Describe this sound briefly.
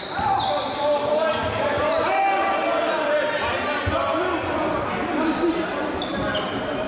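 Basketball game in a gym: a basketball bouncing on the hardwood court under a steady background of crowd and player voices, echoing in the hall.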